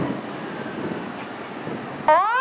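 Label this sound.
siren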